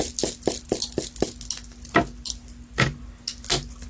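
A deck of tarot cards being hand-shuffled: a quick run of soft card clicks and slaps, about four or five a second, then a few single clicks spaced further apart.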